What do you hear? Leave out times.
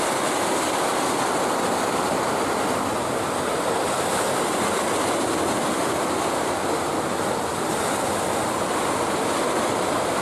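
Sea surf breaking and washing on a beach.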